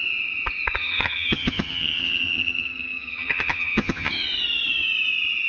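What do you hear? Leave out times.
Luigi Di Matteo Fireworks aerial display.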